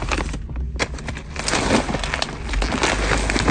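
Crinkling and rustling of a plastic dog food bag being handled, in quick, irregular bursts.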